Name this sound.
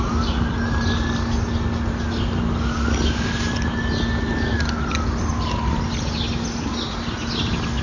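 siren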